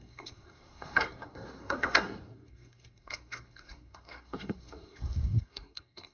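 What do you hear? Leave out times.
Steel hitch pin and its washers clinking and scraping as they are handled and pushed through the tractor hitch: a run of irregular metallic clicks and rattles.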